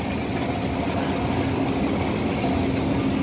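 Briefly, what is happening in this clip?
MTR Tung Chung Line A-Train running at speed, heard from inside the car: a continuous rumble of wheels on the track with a steady hum.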